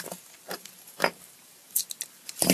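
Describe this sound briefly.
Close hand-handling of a small ferrite power-supply transformer.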